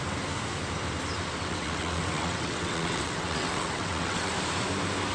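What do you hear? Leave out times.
Steady outdoor background noise, a low rumble under a hiss, of the kind distant traffic makes.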